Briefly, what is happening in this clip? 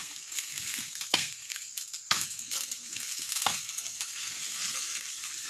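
A parang machete chopping into the trunk of a small tree.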